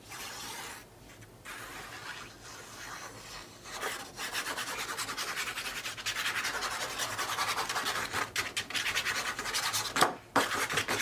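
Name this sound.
paper rubbing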